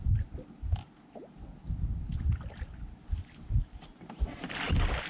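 Gusty wind buffeting the microphone on an open boat deck, with a few faint ticks. Near the end there is a sudden thump and a louder rush of noise as the rod is swept up to set the hook.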